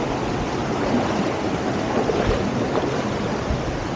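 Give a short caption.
Shallow stream rushing over boulders and rock slabs in a small cascade: a steady, close hiss of flowing water.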